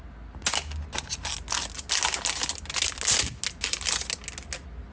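Handling and opening a small cardboard blind box, then a metallic foil blind bag crinkling and crackling as it is pulled open, in a quick run of sharp crackles and clicks.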